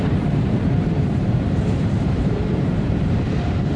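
Double-stack intermodal well cars of a freight train rolling past, a steady rumble of steel wheels on rail.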